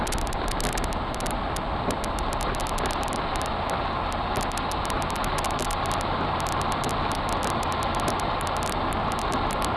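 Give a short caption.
A car's engine and road noise heard from inside the cabin while driving through floodwater, loud throughout with a constant crackle.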